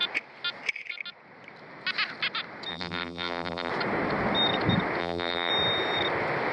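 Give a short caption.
Makro Multi Kruzer metal detector giving short repeated beeps as its coil is swept over a dug hole in the sand, signalling a buried target.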